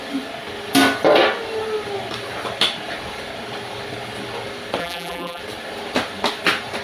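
Large metal cooking pot and its lid clanking as they are handled: two loud clatters about a second in as the lid comes off and is set down, single knocks a little later, then several quick clanks near the end as the pot is lifted.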